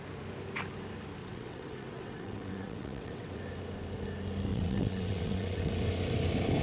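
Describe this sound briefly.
A 283 V8 engine idling steadily.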